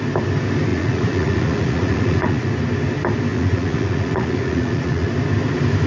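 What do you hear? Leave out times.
A Chinese cleaver slices fish balls on a wooden chopping board: about a dozen sharp, unevenly spaced knocks of the blade striking the board, over a steady low hum.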